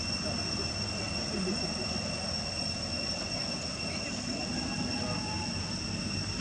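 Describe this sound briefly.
Steady outdoor insect drone of crickets or cicadas: two unbroken high-pitched tones hold level throughout, faint, over a low background hiss.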